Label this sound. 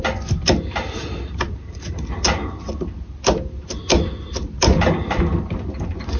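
chainsaw chain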